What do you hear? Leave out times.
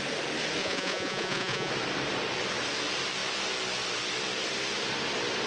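A pack of Yamaha Blaster and Raptor race quads running laps, their engines revving up and falling back as they go round the turns, over a constant loud hiss.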